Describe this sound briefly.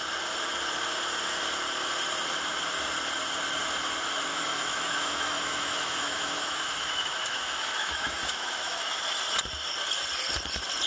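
Racing kart engine heard from an onboard camera at racing speed.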